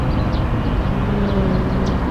Poznan, balcony - lawnmowers race
maintenance workers racing their lawnmowers since six in the morning. drilling sound of the engines permeated the usually calm area for three straight hours.